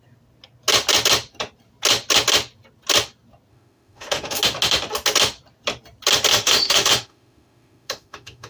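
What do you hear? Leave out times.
Electric typewriter being typed on.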